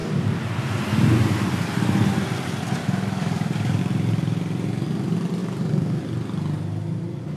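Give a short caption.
A motor vehicle, a motorbike or car, drives by on the street.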